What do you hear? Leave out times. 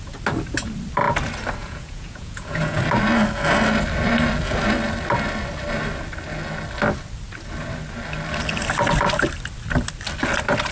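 Small wooden boat on the water with low water sounds against the hull. A fishing longline is hauled in by hand over the gunwale, with scattered knocks and clicks from the line and boat.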